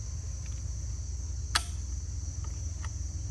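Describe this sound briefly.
Steady high, even chorus of insects in summer grass over a low rumble.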